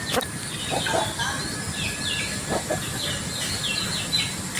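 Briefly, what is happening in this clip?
Backyard chickens foraging: a long run of short, quick, high chirps with a few sharp knocks.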